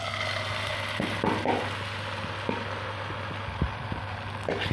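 Beaten egg batter with chopped vegetables sizzling in hot oil as it is ladled into a non-stick pan. A few sharp clicks of the metal ladle against the pan come about a second in and again near the end.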